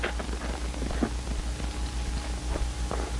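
Surface noise of an old film soundtrack: steady hiss with a low pulsing hum, and scattered clicks and crackles.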